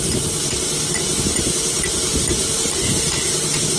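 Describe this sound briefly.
Flintknapping: a round hammerstone striking and rubbing along the edge of a thin stone flake, giving a run of sharp, irregular clicks over a steady hiss.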